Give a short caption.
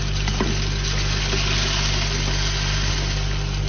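A sheet-metal cover plate is scraped and prised off a parlour feed dispenser with a screwdriver.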